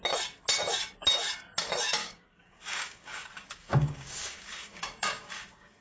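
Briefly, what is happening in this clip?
Boiled noodles drained into a perforated steel colander.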